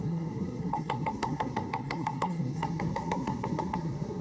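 A cleaver finely chopping lime leaves on a wooden cutting board: quick runs of blade strikes against the wood, about six a second, starting about a second in, with short pauses between runs.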